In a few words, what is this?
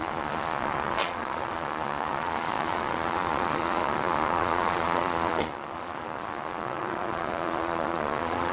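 ambient noise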